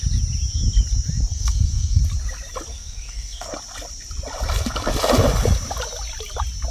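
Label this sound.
fish splashing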